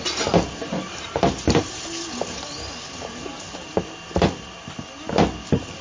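Wooden rolling pin rolling dough thin on a wooden rolling board: a soft rubbing sound broken by irregular sharp wooden knocks as the pin is set down and shifted.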